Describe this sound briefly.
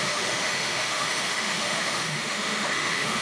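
Ryobi 18V cordless drill drilling into a teak block.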